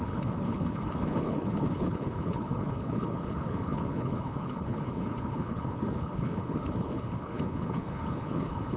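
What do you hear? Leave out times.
Steady wind buffeting and road rumble picked up by a handlebar-mounted GoPro Hero 2 as the bicycle rolls along asphalt.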